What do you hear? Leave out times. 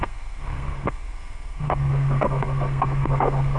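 Aviation radio chatter heard over a helicopter headset: two short, thin, muffled transmissions with a hum under the voice, each ending in a squelch click.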